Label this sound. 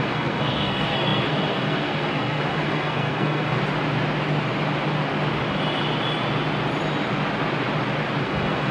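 background noise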